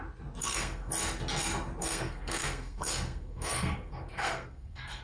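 Ratchet wrench worked back and forth to tighten a bolt in a wooden 2x4 frame: about eight ratcheting strokes, roughly two a second, stopping about four and a half seconds in.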